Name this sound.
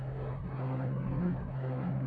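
rumble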